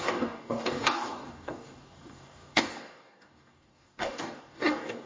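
Hand tools and parts being handled while working on a garden tractor: knocking and rustling, then a sharp knock that rings briefly about two and a half seconds in, and another sharp knock near the end.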